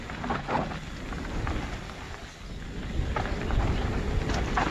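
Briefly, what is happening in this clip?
Mountain bike riding down a dirt singletrack: tyres rolling over the trail surface, the bike rattling with frequent short knocks, and wind rushing over the camera microphone.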